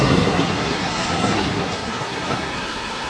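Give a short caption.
A train running on jointed track, its wheels clacking over the rail joints in quick clusters.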